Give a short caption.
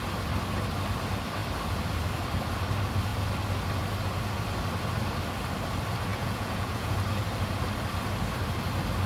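Paddlewheel aerator running in a pond: the steady hum of its motor under the continuous splash and churn of the paddles beating the water.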